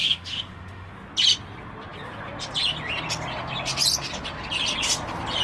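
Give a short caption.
Many caged parrots in an aviary, cockatiels and rose-ringed parakeets, chirping and calling: a dense, constant overlap of short high chirps.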